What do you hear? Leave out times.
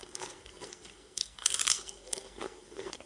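Pringles paprika potato crisps crunching as they are bitten and chewed, close to the microphone.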